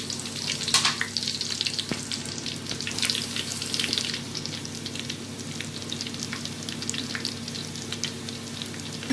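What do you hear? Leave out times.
Potli samosas deep-frying in hot oil on a low flame.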